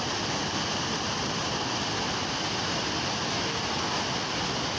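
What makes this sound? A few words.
river weir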